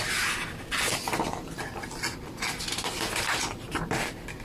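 Paper rustling and crackling in faint, irregular bursts as papers are lifted out of a cardboard box and a large folded poster is opened out.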